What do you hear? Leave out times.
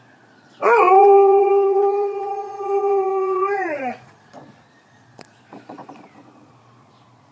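Two Alaskan malamutes howling in answer to a siren. A faint rising and falling siren wail comes first.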